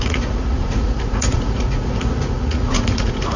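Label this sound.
keyboard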